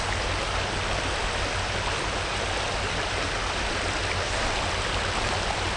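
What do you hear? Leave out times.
Shallow river riffle running over stones: a steady rush of water with a low rumble underneath and a few faint ticks.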